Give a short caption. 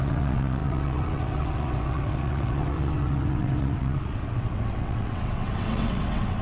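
John Deere 6930 tractor's six-cylinder diesel engine running steadily while pulling a Väderstad Cultus 350 cultivator.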